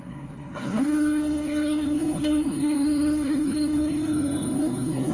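Stepper motors of a LowRider 3 CNC plasma table whining through one move: the pitch ramps up about half a second in, holds steady, then ramps down and stops near the end. The torch does not fire.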